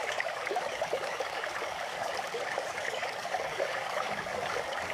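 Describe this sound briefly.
Shallow stream running and trickling steadily.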